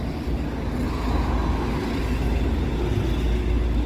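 City street traffic: a steady low rumble of passing road vehicles.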